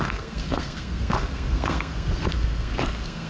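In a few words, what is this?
footsteps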